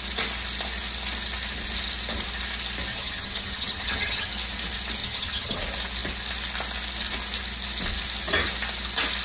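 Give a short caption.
Steak frying in hot oil in a pan: a steady sizzling hiss, broken by a few sharp clicks.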